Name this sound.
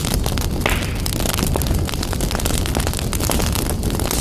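wood fire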